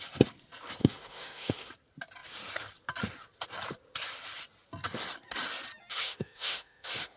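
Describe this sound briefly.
A trowel and hand working wet sand-and-cement mortar packed around the base of a wooden post: a run of short scrapes.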